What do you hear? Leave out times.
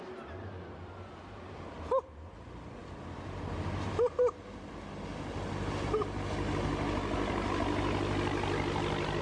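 Dodge Charger SRT8 392's 6.4-litre Hemi V8 revved hard during a burnout, the rear tyres spinning and smoking on concrete; the engine note rises in sweeps and is held high.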